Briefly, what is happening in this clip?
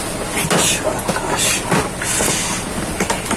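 Small cardboard boxes of printers being set down and stacked one on another: a run of irregular knocks and taps.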